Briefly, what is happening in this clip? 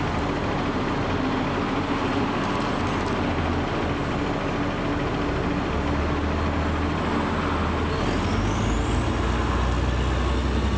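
New Flyer low-floor CNG transit bus pulling up and in toward the curb: the engine runs louder under load, with a high whine that climbs in pitch, holds.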